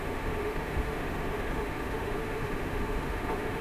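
A steady machine-like hum: several constant tones over a low rumble and hiss, with a faint tick about three and a half seconds in.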